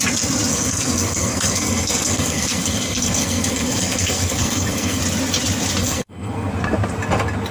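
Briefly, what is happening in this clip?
Fish and vegetable broth boiling in a pot: a steady bubbling hiss with scattered small pops, and light knocks of a wooden spoon stirring.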